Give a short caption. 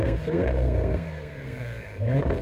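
Audi RS5 B9's twin-turbo 2.9-litre V6, tuned to 540 PS and running through an aftermarket exhaust with downpipes and 200-cell metal catalysts, accelerating hard on the road. The engine note climbs in pitch and drops back at each gear change, several times over.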